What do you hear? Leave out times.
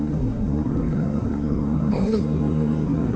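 Benelli TNT 600i inline-four motorcycle with an IXIL aftermarket exhaust, ridden under way. The engine note climbs and drops with throttle and gear changes several times.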